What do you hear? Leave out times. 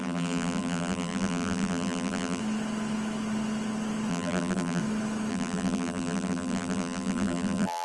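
A K40 CO2 laser cutter running while it cuts cardboard: a steady whir of its fans and pumps with a steady hum.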